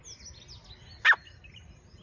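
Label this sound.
francolin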